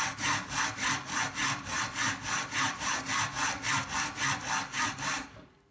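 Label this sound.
hacksaw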